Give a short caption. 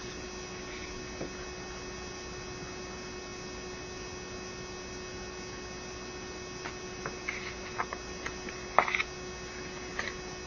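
Steady low electrical hum with a faint constant tone, broken a few times by short soft clicks and rustles.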